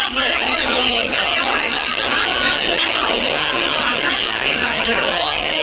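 Crowd chattering: many voices talking over each other at once, steady and loud.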